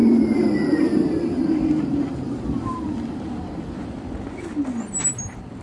Soundscapes > Urban
final tram 20
finland, hervanta, tram